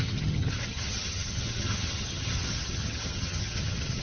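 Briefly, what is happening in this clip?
Marinated pork slice frying in hot oil in a rectangular griddle pan: a steady sizzling hiss.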